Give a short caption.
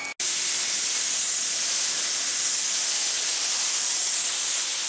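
Water jet from a SunJoe SPX6000C 40-volt cordless pressure washer spraying vinyl house siding: a loud, steady hiss that swells and fades as the spray sweeps across the wall.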